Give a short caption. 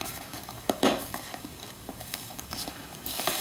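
Cardboard retail box of an Intel Core i7-9700K being opened by hand: a string of clicks, scrapes and sharp snaps of cardboard.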